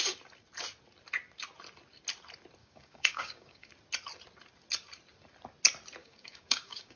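A person chewing crunchy food close to the microphone: a series of short, sharp crunches, about two a second at uneven spacing.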